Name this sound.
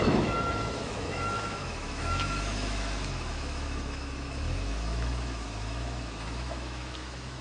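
train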